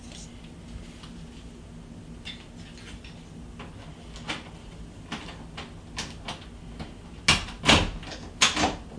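Metal doorknob hardware being fitted into an interior door: light scattered clicks as the knob's spindle and latch parts are worked into place, then a few louder knocks and clunks near the end as the knob seats against the door.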